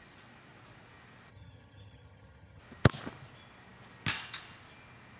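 A soccer ball struck hard in a free kick, a sharp thump about two and a half seconds in. A little over a second later the ball hits the metal goal frame with a short ring, followed by a smaller knock.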